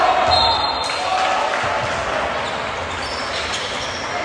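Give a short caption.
Volleyball rallies in a large echoing gym: the ball is struck and hits the floor several times, while players and spectators call out and chatter throughout. The sound eases briefly between points.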